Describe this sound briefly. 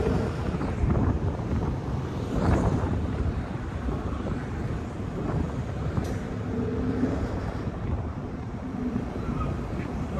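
Wind rushing over the microphone on a moving vehicle, over steady road and traffic noise with a faint engine hum that comes and goes.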